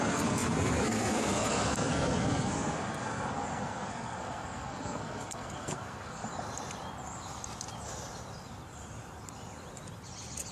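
A car driving past, its road noise swelling to a peak a second or two in and fading away over several seconds. A few faint sharp clicks follow.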